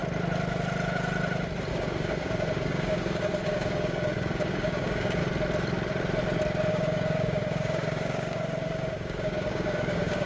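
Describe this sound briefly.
Quarter midget race car's single-cylinder engine running on track, heard from on board just behind the driver, its pitch rising and falling as the throttle comes on and off.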